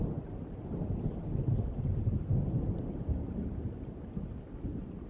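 Thunder rumbling over steady rain, the rumble building just after the start and strongest about one and a half to two and a half seconds in.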